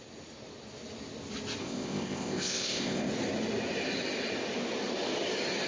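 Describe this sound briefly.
Locomotive-hauled TER train of Corail-type coaches rolling in past the platform and slowing, with wheel and rail noise and wheel squeal.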